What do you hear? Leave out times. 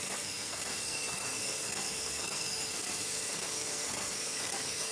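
A sheet-fed paper folding machine running, its suction feeder lifting printed sheets off a pile.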